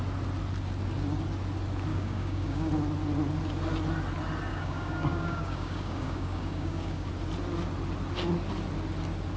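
Wild giant honeybees buzzing around an open comb close to the microphone, a steady drone that wavers in pitch, over a constant low hum.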